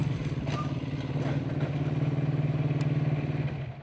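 Supermoto motorcycle engine running at a steady pitch, then cutting out near the end as the bike goes down onto its side.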